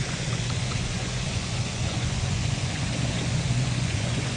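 Steady splashing rush of a pond's spray fountain, with a low steady hum beneath it.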